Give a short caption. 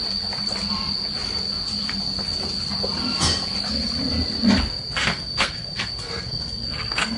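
A steady high-pitched insect trill runs under a low steady hum. Scattered knocks and scrapes come from a bowl and plastic buckets as pig feed is scooped and carried.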